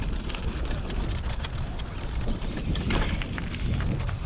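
Mountain bike riding fast down a dirt trail: wind noise buffeting the microphone over the rumble of tyres on dirt, with many short clicks and rattles from the bike.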